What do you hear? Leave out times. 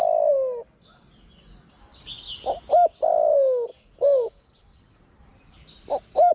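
Spotted dove cooing.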